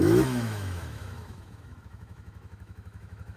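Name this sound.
motorcycle engine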